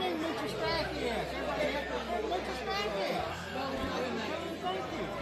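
Several people talking over one another around a table, overlapping conversation with no single clear voice.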